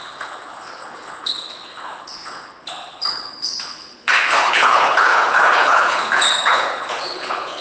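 A table tennis rally: the ball clicks and pings off the bats and table, a few strikes a second. About halfway through, the rally ends and spectators applaud loudly, the applause slowly fading while the ball goes on bouncing.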